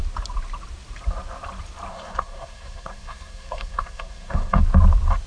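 Kayak paddling: water splashing and dripping off the paddle blade with each stroke, and low thumps, the loudest cluster about a second before the end.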